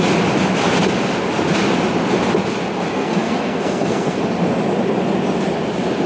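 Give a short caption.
Inside an R142 subway car running through the tunnel.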